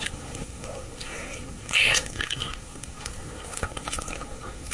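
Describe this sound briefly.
Close-miked chewing and biting while eating crab curry with rice by hand, with wet mouth sounds and several sharp crunches.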